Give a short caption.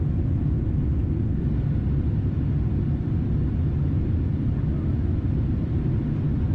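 Steady low rumble of a Boeing 787-9's engines and airflow heard from inside the passenger cabin, even and unchanging.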